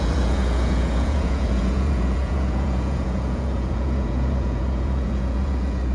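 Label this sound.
backhoe loader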